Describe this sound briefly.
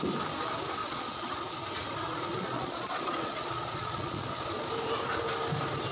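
Steady mechanical hiss and hum.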